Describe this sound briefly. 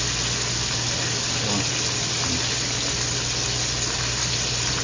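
Hot oil sizzling and bubbling steadily in a wok as chicken wings and freshly added french fries deep-fry, with a low steady hum underneath.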